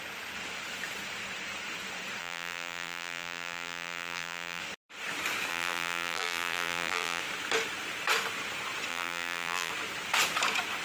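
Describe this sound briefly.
A steady stream flowing.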